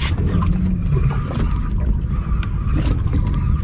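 Wind rumbling on the microphone and water lapping against the hull of a drifting small boat, with scattered small clicks and knocks from the fishing gear on deck.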